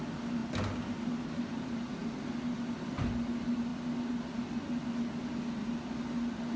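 Volkswagen Golf Mk7 R's turbocharged 2.0-litre four-cylinder engine idling with the bonnet open, a steady whirring hum with one constant tone. Two light knocks come about one second and three seconds in.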